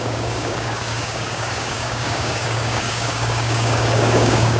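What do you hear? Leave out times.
Small motorboat under way: a steady low engine hum under the rush of water along the hull and wind on the microphone.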